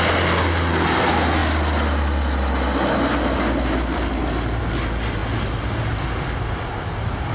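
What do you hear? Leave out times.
Belgian Air Force Lockheed C-130H Hercules passing low, its four Allison T56 turboprops and propellers giving a loud, steady drone.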